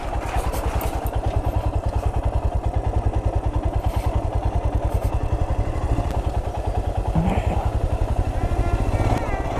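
Motorcycle engine running steadily under way, with a rapid, even exhaust beat.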